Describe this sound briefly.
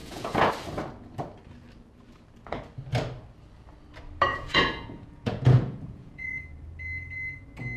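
Kitchen handling sounds: scattered clunks and knocks of doors and a plastic food tray, and the crinkle of the plastic film on a frozen TV-dinner tray.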